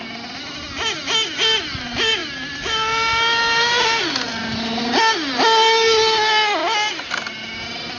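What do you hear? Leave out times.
Radio-controlled car's motor running hard: a high, buzzing pitch that holds steady at speed, drops as the car slows and climbs again, several times over.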